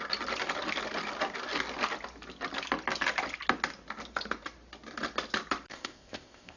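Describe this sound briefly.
Plastic sink overflow pipe fittings shaken hard in a plastic basin of soapy water, rattling and knocking rapidly while the water sloshes and splashes. This agitation flushes the grime out of the pipe.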